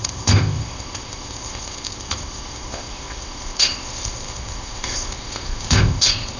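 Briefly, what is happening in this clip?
A wire whisk knocking and scraping against the inside of a stainless steel pot as melting butter is stirred, in irregular strokes, with the butter sizzling.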